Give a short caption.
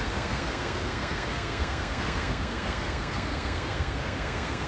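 A large river waterfall running at high, muddy flow, with churning rapids below it: a steady, unbroken rush of falling and tumbling water.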